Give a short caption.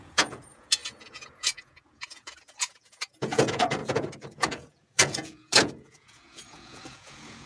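MIG welder tack-welding a small steel plate.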